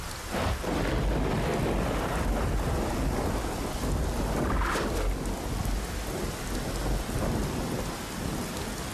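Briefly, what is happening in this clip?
Heavy rain falling steadily, with thunder rumbling low and several sharp cracks scattered through.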